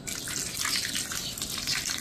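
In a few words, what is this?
pouring water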